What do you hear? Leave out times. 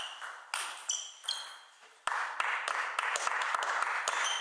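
Table tennis ball clicking sharply, with a short ring, off bats and table in quick succession during a doubles rally.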